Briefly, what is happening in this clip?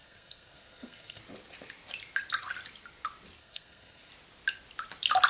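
Water dripping and splashing into a sink of soapy water as a soaked plush toy is squeezed out: scattered drips.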